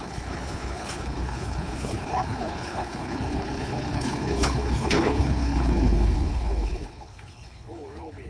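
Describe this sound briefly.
Caterpillar 307D mini excavator's diesel engine running with a steady hydraulic whine.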